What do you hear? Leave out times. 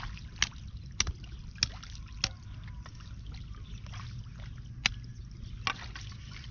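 Pond water trickling and sloshing as bamboo stakes are set into a shallow pond. About a dozen sharp clicks and knocks come at irregular moments over a steady low rumble.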